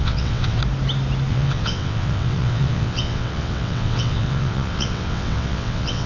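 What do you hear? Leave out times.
Small birds chirping again and again in short high notes over a steady low wind rumble on the microphone.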